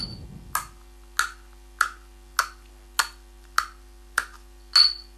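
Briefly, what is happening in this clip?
Ceramic pestle striking pills in a ceramic mortar.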